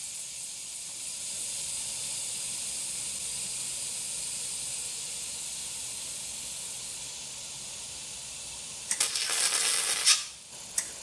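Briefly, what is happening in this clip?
Flux-core wire-feed welder arc crackling and hissing as a patch is welded into thin sheet steel: one longer steady run.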